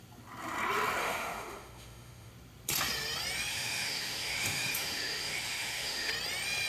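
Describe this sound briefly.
Automated pneumatic assembly training station cycling.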